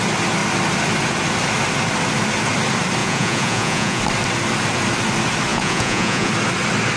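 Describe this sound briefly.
Belt-driven rice mill running steadily while milling palay into rice: a constant, dense mechanical din of motor, belts and grain running through the huller.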